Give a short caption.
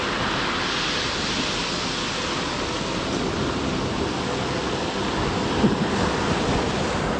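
Sea surf breaking and washing up a pebble beach.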